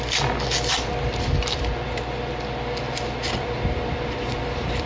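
Paper wrapping being torn and peeled off a brick of cornstarch. There are two sharp tearing rasps in the first second, then softer rustles and tears, over a steady low hum.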